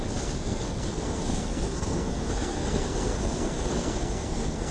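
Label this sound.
motorcycle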